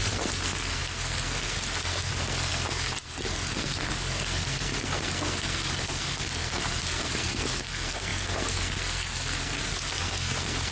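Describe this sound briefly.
Steady rain.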